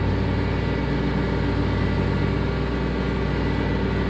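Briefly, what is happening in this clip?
Compact tractor engine running steadily under load while mowing.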